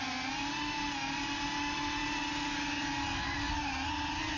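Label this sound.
FPV drone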